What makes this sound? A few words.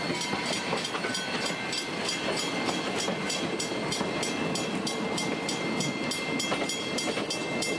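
steam train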